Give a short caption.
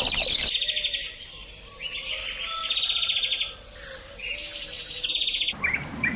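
Different birds calling and singing in short stretches.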